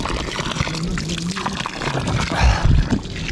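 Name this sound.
running water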